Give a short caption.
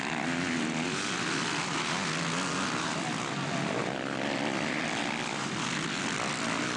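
Four-stroke motocross bikes racing on a grass track, engines revving and rising and falling in pitch as they pass, loud and close to the microphone.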